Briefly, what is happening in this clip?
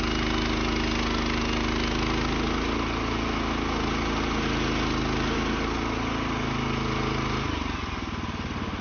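Kohler gasoline engine of a Woodland Mills HM130 Max portable bandsaw mill running steadily just after its first start of the day.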